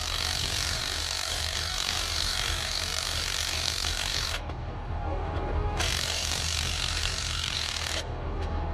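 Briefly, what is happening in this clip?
Tractor engine idling steadily under several bursts from a cordless impact wrench running on the bolts of a row-crop cultivator's shanks.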